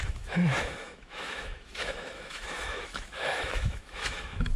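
A hiker climbing a steep dirt trail: footsteps on dry ground and heavy breathing, with a short grunt that falls in pitch about half a second in.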